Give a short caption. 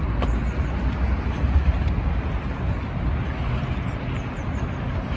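Suburban street ambience: a steady, uneven low rumble.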